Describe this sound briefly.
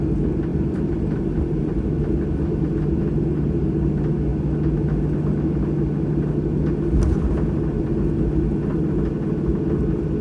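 Steady hum and rumble inside a jet airliner's cabin as it taxis after landing, with a steady low drone underneath. There is a single brief click late on.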